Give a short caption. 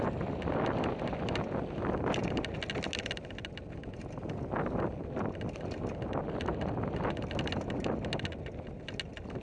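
Fuji Thrill LTX mountain bike rolling fast downhill on dirt singletrack: tyres crunching over the trail and the bike rattling and clicking over bumps.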